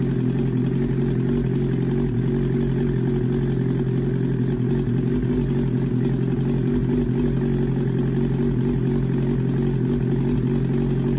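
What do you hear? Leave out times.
A 1994 Suzuki GSX-R750's inline four-cylinder engine, just rebuilt with 1 mm oversize Wiseco pistons and Yoshimura Stage 2 cams, running steadily on its first start.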